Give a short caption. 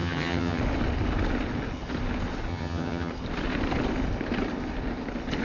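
Wind buffeting the microphone of a bike-mounted camera on a descending mountain bike, over the rolling noise of knobby tyres on a dirt and gravel trail, with frequent knocks and rattles from the bike as it goes over bumps.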